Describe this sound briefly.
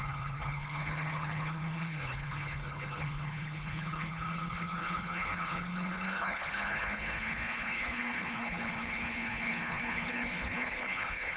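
Yamaha R1 inline-four engine heard from on board at track speed, over steady wind rush.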